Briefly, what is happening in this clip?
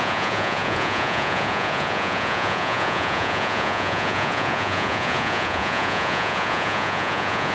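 Heavy storm downpour pouring steadily onto a garden, a dense, even hiss.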